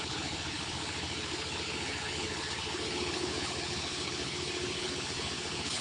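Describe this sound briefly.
Homemade sawmill bandsaw running steadily as its blade rips a log of weru wood into slabs, a continuous mechanical drone with cutting noise.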